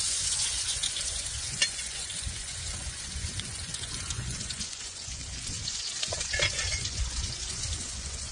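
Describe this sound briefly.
Meat sizzling on a hot stone slab over a wood fire.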